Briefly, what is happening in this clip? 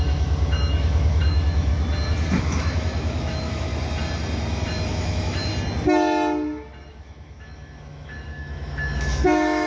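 Diesel locomotive pulling a train away, its engine giving a steady heavy rumble.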